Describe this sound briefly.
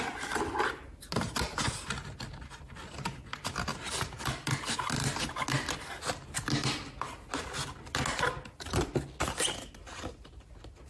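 Scissors cutting through a thin printed cardboard box in a long series of sharp snips and crunches, coming in bursts.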